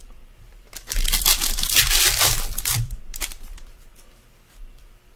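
Foil wrapper of a hockey card pack being torn open by hand: a crackling rip starting about half a second in and lasting about two seconds, followed by a few faint rustles.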